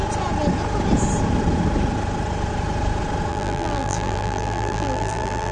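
A Honda Activa scooter's engine idling steadily, a low rumble under a constant whine that creeps slightly up in pitch.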